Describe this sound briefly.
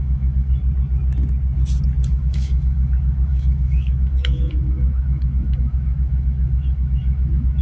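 Steady low rumble throughout.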